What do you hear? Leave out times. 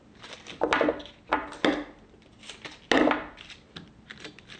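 Tulip stems and leaves being handled and trimmed with scissors: light rustling of leaves.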